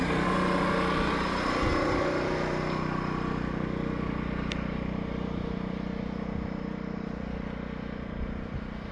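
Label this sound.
generator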